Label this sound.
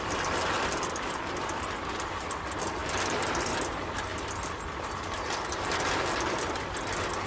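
concrete mixer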